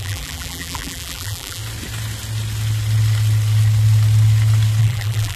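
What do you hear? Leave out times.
Bacon-wrapped walleye sizzling on foil over a gas grill: a steady, rain-like hiss that swells and eases, over a steady low hum.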